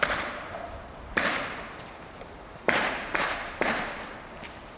Tallinn, Vene
St. Peter and Paul Roman Catholic Church (Rooma Katoliku Kirik), bells, workers lay cobblestones, church door